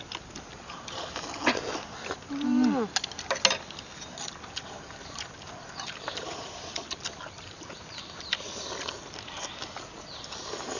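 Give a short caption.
People eating noodles, slurping them in several short spells, with chopsticks and spoons clicking against ceramic bowls throughout.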